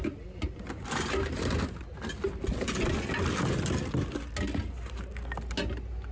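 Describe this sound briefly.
Hands rummaging through a bin of mixed household junk: plastic cases, cords and odds and ends knocking, clattering and rustling as they are shoved aside.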